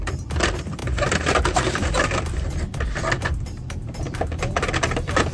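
Blister-packed Hot Wheels cars clacking and rattling against each other as they are pushed along a store peg: a quick, irregular run of plastic clicks over a low rumble.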